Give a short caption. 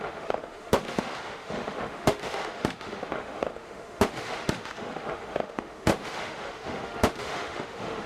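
A 36-shot, 1-inch consumer fireworks cake firing.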